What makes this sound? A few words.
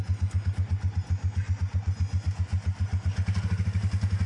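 motorcycle engine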